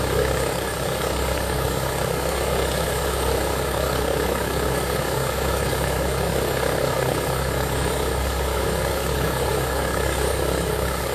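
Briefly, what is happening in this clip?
Airbus H145 D3 five-blade helicopter's twin turboshaft engines and rotors running steadily on the ground, ready for takeoff.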